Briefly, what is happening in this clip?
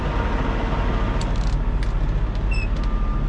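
Diesel engine of a Peterbilt 579 semi-truck running at low speed, heard from inside the cab as a steady deep rumble.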